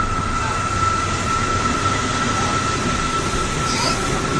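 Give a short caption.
Passenger train running, heard from inside the carriage through an open window: a steady rumble of wheels on track with a single high whine that slowly rises in pitch as the train gathers speed.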